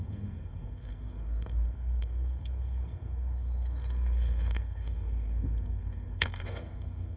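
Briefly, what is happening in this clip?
Small pieces of fired limestone handled inside a clay kiln: faint scraping and rustling.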